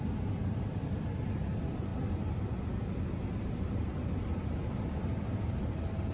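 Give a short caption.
Skydiving jump plane's engine and propeller running steadily, a loud low drone heard from inside the cabin.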